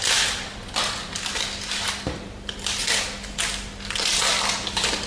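Foil wrapper of a Magic: The Gathering booster pack crinkling and tearing as it is ripped open by hand: a string of irregular crackles.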